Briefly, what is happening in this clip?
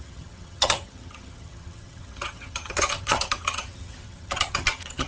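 Typing on a computer keyboard.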